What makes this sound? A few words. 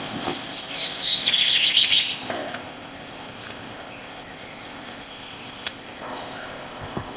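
bird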